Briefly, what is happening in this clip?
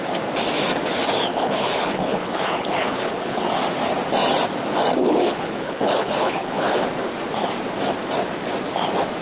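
Black felt-tip marker drawing on paper.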